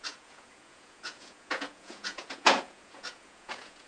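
A series of short, irregular crinkles and rustles from dyed papers and the aluminium foil lining a baking tray being handled with gloved hands, the loudest about two-thirds of the way through.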